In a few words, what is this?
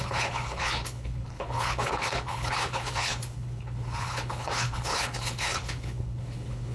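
scissors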